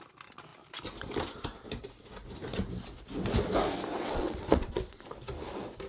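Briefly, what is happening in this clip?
Cardboard laptop box being opened by hand: scattered clicks and scrapes of the cardboard.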